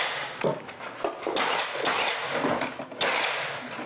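Milwaukee cordless nail gun firing several times in quick succession, roughly one to two shots a second, as it drives nails through crown moulding.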